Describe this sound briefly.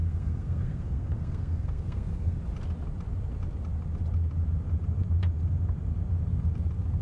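Steady low rumble of a car's engine and tyres heard from inside the cabin while driving slowly along an ice-covered street.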